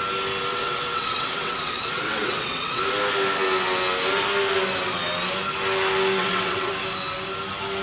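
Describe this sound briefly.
Small electric indoor RC foam aerobatic plane's motor and propeller whining steadily. The pitch wavers with the throttle as it hovers and manoeuvres.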